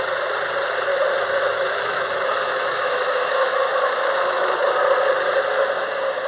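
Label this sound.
car engine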